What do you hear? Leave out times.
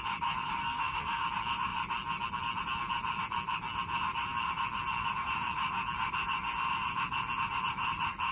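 A dense chorus of many frogs calling at once, a steady rapid pulsing trill without pauses, with a thin high steady whine above it.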